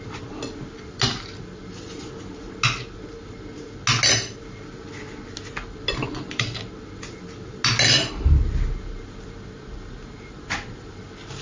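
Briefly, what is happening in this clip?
Metal spoon clinking against a glass dish while sugar is spooned over fried pastries, with dishes knocked now and then. Separate clinks and knocks come irregularly.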